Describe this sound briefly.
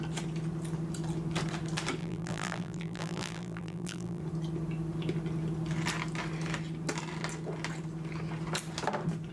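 Close-miked eating sounds: chewing a mouthful of rice and cabbage, with many small wet clicks and crackles and a plastic fork scraping a foam takeout container.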